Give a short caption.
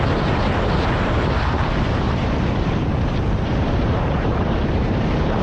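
Steady, loud running noise of a vehicle in motion, with no distinct engine note standing out, heaviest in the low end and constant throughout.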